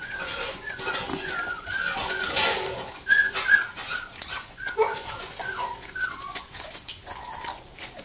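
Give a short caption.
Puppies whimpering over and over in short, high, wavering cries. Under them a dog chews and smacks wetly on a piece of raw chicken breast.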